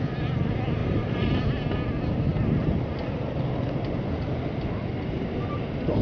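Steady road and wind noise on a moving camera's microphone in street traffic, with the buzz of nearby motor scooter engines, clearest about a second in.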